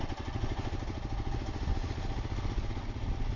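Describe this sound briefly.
Royal Enfield Himalayan single-cylinder motorcycle engine running steadily while riding, with wind rumble on the microphone.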